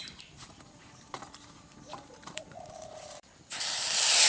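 Water poured into a cooking pot: a sudden rushing splash about a second long near the end, after a few light clicks and knocks of utensils.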